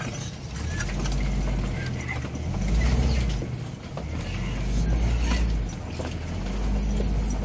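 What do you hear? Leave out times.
Desert brush scraping and scratching along the sides of a Class C motorhome ('desert pinstriping'), over the low rumble of the RV crawling in low gear across a rocky dirt track.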